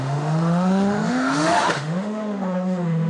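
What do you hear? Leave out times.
Drift car pulling away with wheelspin.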